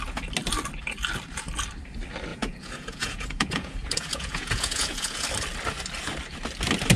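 Eating sounds: crunchy chewing of fried chicken strips and fries, with crinkling and rustling of paper food wrappers and a sauce cup. A sharper click comes about six and a half seconds in.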